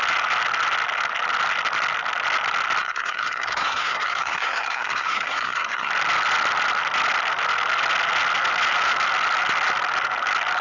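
Four-wheel-drive ATV running at a steady speed along a dirt trail: an even engine drone with the machine rattling over the ground, heard from a camera mounted on the quad.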